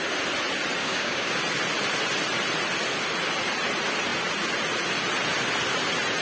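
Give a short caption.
Heavy tropical rain falling steadily, a dense, even hiss of drops on waterlogged grass, pots and paving.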